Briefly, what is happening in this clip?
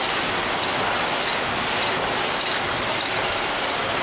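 Ellenroad Mill's cross tandem compound steam mill engine running: a steady mechanical rumble and hiss, with faint light ticks through it.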